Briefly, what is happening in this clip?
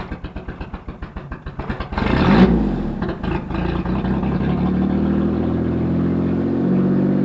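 Engine of a homemade tractor being started.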